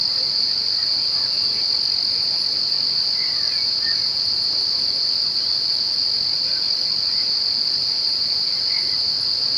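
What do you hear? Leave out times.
Steady, high-pitched, unbroken drone of insects.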